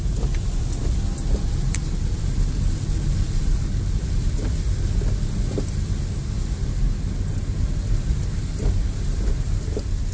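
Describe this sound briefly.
Low steady rumble inside a car's cabin driving through heavy rain: engine and tyres on a wet road.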